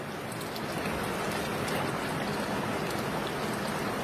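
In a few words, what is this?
boiling curry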